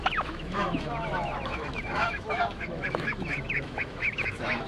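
Domestic ducks and geese calling, irregular at first, then a quick run of short repeated calls, about five a second, from about four seconds in.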